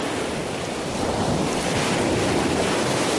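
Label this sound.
ocean waves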